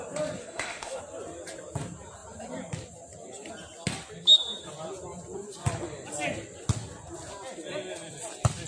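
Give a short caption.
A volleyball being struck during rallies on an outdoor concrete court.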